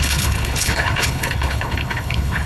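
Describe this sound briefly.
Hands handling a diamond-painting canvas.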